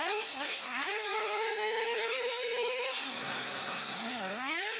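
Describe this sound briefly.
Small nitro (glow-fuel) engine of a radio-controlled car, revving up and down over and over as the car accelerates and brakes, with one longer steady high run before the pitch drops sharply.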